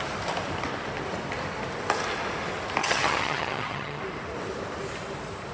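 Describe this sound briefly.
Ice hockey play on the rink: skates scraping the ice and sticks clacking.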